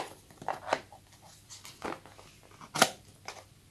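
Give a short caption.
Cardboard phone box and its packaging being handled: flaps and a cardboard insert scraping and tapping.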